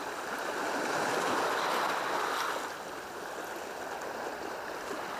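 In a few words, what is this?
waves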